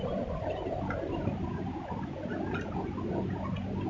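Shallow river water flowing over rocks: a steady low gurgling burble, with a couple of faint clicks.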